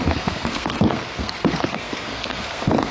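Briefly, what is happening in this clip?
Rain falling, with many drops striking close by as irregular sharp taps over a steady soft hiss.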